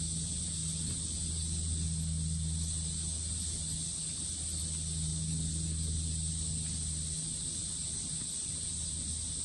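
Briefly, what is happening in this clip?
Steady, high-pitched chorus of insects, with a low hum underneath that comes and goes.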